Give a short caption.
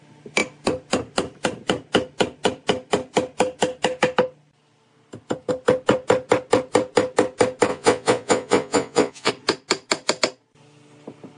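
Cordless drill running in several short bursts, driving screws into wood.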